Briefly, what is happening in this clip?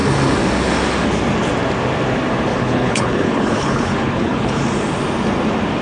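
Steady low rumble of distant engine noise.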